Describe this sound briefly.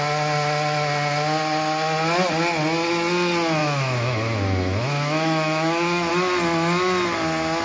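Chainsaw with a 36-inch Holzfforma light-cut bar at full throttle, cutting through a large log.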